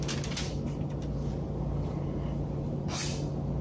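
Light clicks and taps near the start and one short scraping swish about three seconds in, from a spoon packing a soft cream cheese and sausage filling into halved jalapeno peppers, over a steady low hum.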